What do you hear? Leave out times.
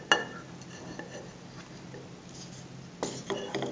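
Metal clinks and knocks as a cast aluminium starter motor end case is handled and turned over.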